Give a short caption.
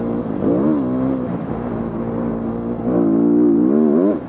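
Dirt bike engine under way, its pitch rising and falling as the throttle opens and closes and the rider shifts. It revs high.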